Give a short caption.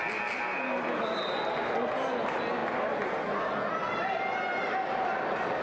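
A basketball dribbled on a hardwood court under the steady din of a crowd talking and shouting in a large gymnasium.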